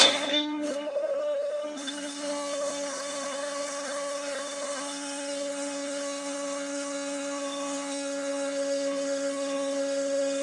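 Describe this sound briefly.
Hydraulic press's pump running with a steady hum while the ram forces a piston down into a steel cylinder die.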